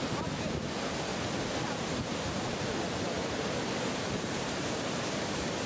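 Steady, loud rush of Lower Yosemite Fall, heavy white water crashing onto the boulders at its base.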